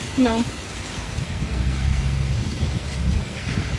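Wind rumbling on the microphone, with a low rumble that swells for about a second and a half in the middle.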